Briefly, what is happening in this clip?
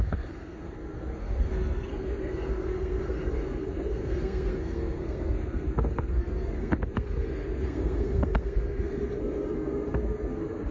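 A Boeing 747's four jet engines run with a loud, steady low rumble and a constant hum. Jet blast buffets the microphone with wind noise and a few sharp pops.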